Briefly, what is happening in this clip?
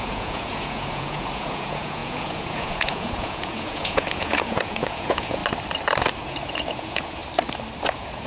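Heavy rain falling steadily on a flooded street.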